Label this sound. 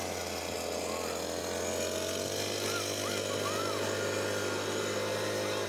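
leaf blower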